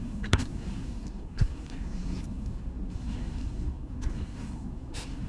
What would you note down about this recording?
spring, woodpecker, airplane ...